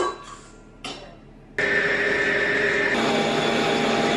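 Two light clinks, then a Cosvalve stand mixer's motor starts abruptly about one and a half seconds in and runs loud and steady, its tone changing about a second later.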